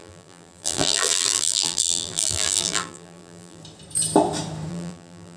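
Wet toor dal tipped from a steel strainer into a steel pot of water and chopped vegetables: about two seconds of splashing and pouring grains, then a shorter burst of sound a little after four seconds in.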